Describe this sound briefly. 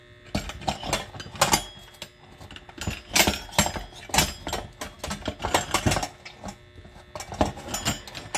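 Hand-cranked stainless steel food mill being turned as tomatoes are pressed through it, giving irregular runs of metal clicks and scraping with brief pauses between turns. A faint steady hum runs underneath.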